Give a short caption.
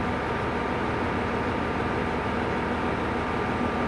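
JR KiHa E130 diesel railcar idling at a station platform: a steady engine hum with held tones.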